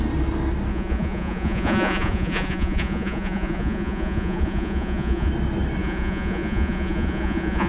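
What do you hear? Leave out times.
Tracked excavator's diesel engine running under load as its bucket rips a tree stump out of the ground.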